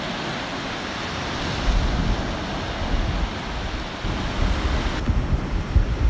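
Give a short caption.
Small sea waves breaking and washing up on a sand beach in a steady surf wash.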